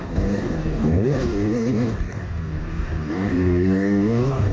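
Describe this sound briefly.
Yamaha 250 two-stroke dirt bike engine ridden hard, its revs climbing through the gears and dropping back again and again, with wind rushing over the microphone.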